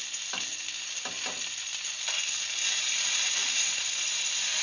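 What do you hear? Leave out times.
Stuffed green tomatoes frying in a little oil in a kadhai over a very low flame.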